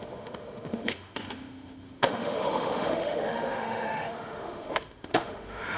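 Skateboard wheels rolling on asphalt, with sharp clacks of the board: one about two and a half seconds in, where the rolling gets louder, and two close together near the end. Voices start up at the very end.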